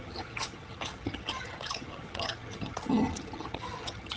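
A person eating close to the microphone: biting and chewing food with scattered wet mouth clicks. About three seconds in comes one short, loud throaty sound that falls in pitch.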